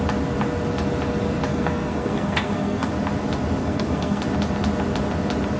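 Irregular light clicks, about two a second, from the jog keys of a KUKA robot teach pendant being pressed to inch the arm along, over a steady low hum from the robot cell. A faint steady tone in the hum stops about one and a half seconds in.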